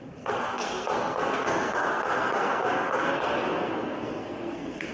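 Spectator crowd in a gym cheering, with a fast, even beat of sharp hits about three a second. It starts suddenly about half a second in and fades away over the last couple of seconds.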